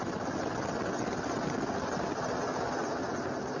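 Helicopter running steadily in flight, its engine and rotor noise a dense, even sound.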